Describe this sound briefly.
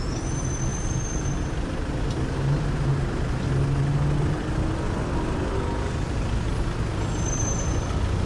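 Road traffic passing close by: cars driving and queuing in a bridge lane, a steady hum of engines and tyres.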